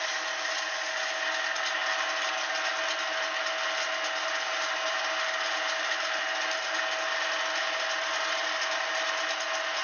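A small benchtop wood lathe runs with a steady motor whine while a sandpaper strip rubs against the spinning fly-rod grip, a continuous dry sanding hiss over the hum.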